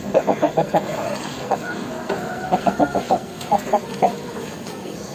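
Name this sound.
rooster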